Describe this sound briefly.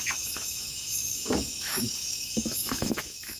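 Steady night chorus of crickets and other insects, with scattered footsteps and sharp knocks and clatter of things being handled.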